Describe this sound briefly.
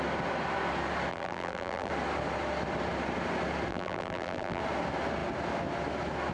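Tenryu Hamanako Railway TH3501 diesel railcar running along the line, heard inside the passenger cabin: a steady engine drone mixed with wheel and rail noise.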